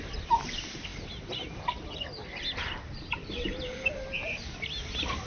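Hens and other poultry clucking and calling faintly, with many short high chirps and one longer, steady call about three and a half seconds in.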